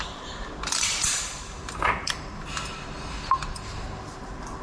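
A few sharp metallic clicks and clinks as a 9mm Browning pistol and its magazines are handled at the bench. There are two quick clicks about a second in, a couple more around two seconds, and a single short ringing clink of metal near the end.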